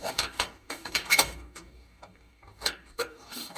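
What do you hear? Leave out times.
Irregular small clicks, taps and scraping of hands working metal fittings at an old Baxi boiler's gas valve and thermocouple connection, during a thermocouple replacement.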